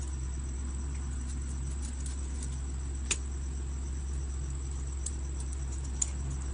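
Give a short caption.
Scattered light metallic clicks and clinks as thin nickel tabbing strips are picked up and laid onto the screw terminals of cylindrical battery cells in a plastic holder, a few at a time with gaps between. Under them runs a steady low hum with a faint high whine.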